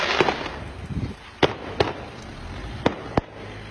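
Fireworks going off: a dense crackle in the first half-second or so, then four sharp bangs in two close pairs.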